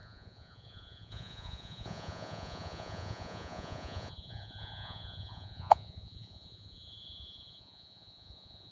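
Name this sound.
insects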